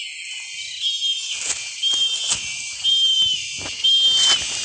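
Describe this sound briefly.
Scuffling and rustling in dry leaves and grass at an armadillo's burrow.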